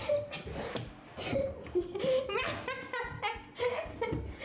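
Two young women laughing together, with a run of quick repeated ha-ha pulses in the middle.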